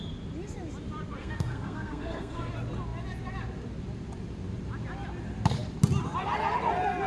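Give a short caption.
Volleyball rally.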